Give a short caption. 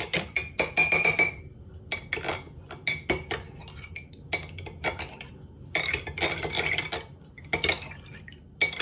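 A metal spoon stirring tomato paste into water in a small glass mug, clinking rapidly against the glass in several bursts with short pauses between them. The glass rings brightly with each run of clinks.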